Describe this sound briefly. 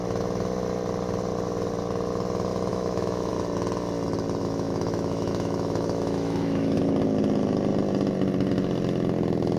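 Small 25 cc two-stroke pruning chainsaw at high revs, its pitch rising and falling as it labours through a log.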